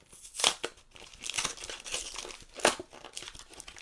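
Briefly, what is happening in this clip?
Trading-card three-pack blister pack being opened by hand: the cardboard backing is torn and pulled away from the clear plastic blister shell, giving crinkling plastic and tearing card with a few sharp snaps.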